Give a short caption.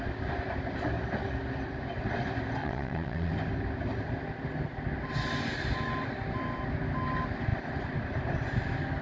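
Diesel-hydraulic track machinery replacing railroad ties, a Nordco TRIPP tie machine among it, running with a steady low rumble.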